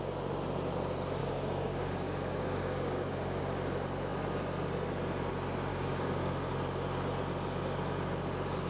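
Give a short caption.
Hydrostatic riding lawn mower's engine running steadily as the mower drives along, the hydrostatic transmission loud because it is still cold. No squeal from the new motion drive belt, which is not slipping.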